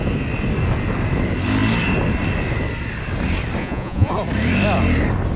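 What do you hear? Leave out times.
Dirt bike engine running under way, its pitch rising and falling again and again with throttle and gear changes. The sound is picked up on a helmet-mounted camera.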